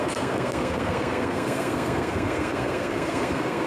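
Steady hiss of a lit gas burner and the covered kadhai of potatoes and onions cooking on it, with a few faint clicks in the first second.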